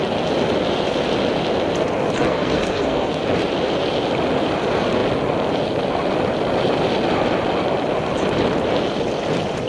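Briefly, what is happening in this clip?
Downhill mountain bike (Devinci Wilson) descending a rocky gravel track, heard from a helmet-mounted camera: a steady rush of wind on the microphone mixed with tyres rolling over loose stone and the bike rattling.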